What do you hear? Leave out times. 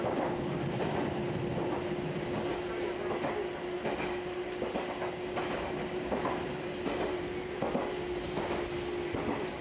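Fukui Railway Fukubu Line electric train running at speed, heard from inside the car: wheels clacking steadily over rail joints.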